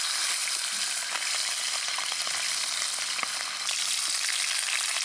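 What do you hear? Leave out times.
Pieces of sea fish frying in hot oil in a frying pan: a loud, steady sizzle that starts suddenly as the fish goes into the oil.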